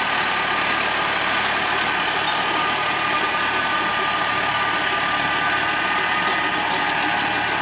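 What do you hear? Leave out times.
Tractor engine running steadily while it pulls an IMAC 7580 RB40-45 potato harvester at work, a loud, even mechanical noise with faint steady whines.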